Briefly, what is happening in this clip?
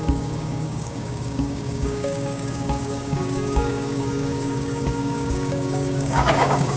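Diced onion and mushrooms sizzling in a hot non-stick frying pan, a steady frying hiss.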